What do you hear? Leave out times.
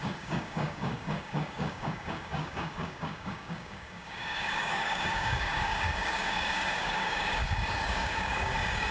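LMS Ivatt 2MT tank steam locomotive working under steam.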